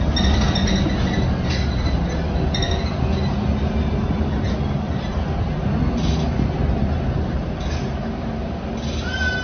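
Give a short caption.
Cabin sound inside a moving MAN NG363F articulated diesel bus: steady low engine and road rumble with scattered light rattles and clicks from the interior.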